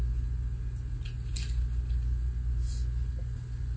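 A pause in speech filled with steady low background rumble and a few faint, brief rustles.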